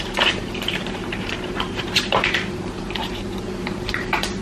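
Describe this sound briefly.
Cooked blue crab shell being cracked and picked apart by hand.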